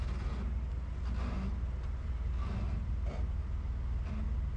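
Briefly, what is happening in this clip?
Off-road vehicle engine running with a steady low drone, with scattered knocks and clunks over it.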